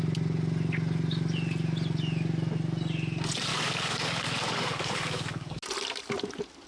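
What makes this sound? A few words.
pouring water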